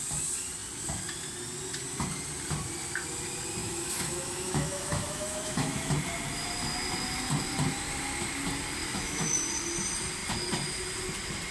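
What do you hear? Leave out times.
Toyohashi Railway 1800 series electric train pulling away from a station. A whine climbs steadily in pitch as it gathers speed, and the wheels knock and clack over rail joints in uneven beats.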